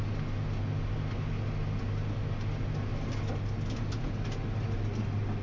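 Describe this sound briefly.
John Deere 6125R tractor's four-cylinder diesel engine running steadily under load, heard from inside the cab as a constant low drone, with a couple of faint clicks.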